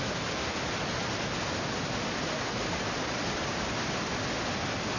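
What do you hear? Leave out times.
Waterfall rushing: a loud, steady, even wash of falling water over rock.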